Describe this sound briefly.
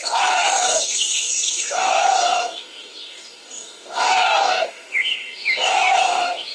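Anteater (tamandua) calling.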